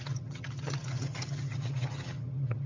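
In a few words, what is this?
floor pads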